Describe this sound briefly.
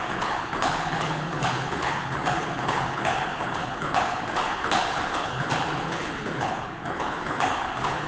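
Table tennis practice rally: a celluloid-type ball struck back and forth, a quick, steady run of hollow clicks from the bats and the table, with ball strikes from other tables mixed in.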